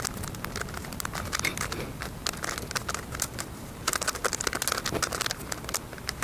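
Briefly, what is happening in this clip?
Megaminx puzzle being twisted by hand: a stream of irregular plastic clicks and scraping as its faces turn, in quick flurries with short pauses.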